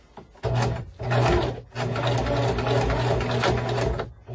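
Electric sewing machine stitching a wide zigzag in reverse to lock the start of a seam: two short runs, then a longer run of about two seconds, with one sharp click near the end.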